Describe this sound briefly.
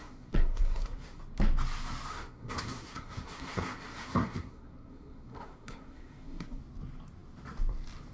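Cardboard boxes and foam packing being handled while a hobby box is unpacked from a shipping carton: scattered knocks and thunks of boxes being moved and set down, with rustling and crinkling in between.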